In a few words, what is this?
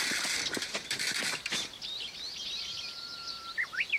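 cart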